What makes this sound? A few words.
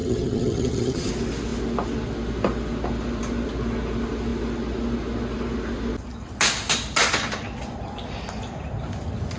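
footsteps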